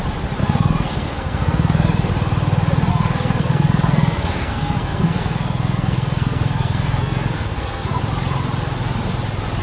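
Low rumble of a vehicle engine running, louder between about one and four seconds in, then steadier.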